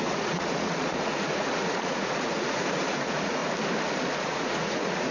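Steady rush of a fast-flowing river current.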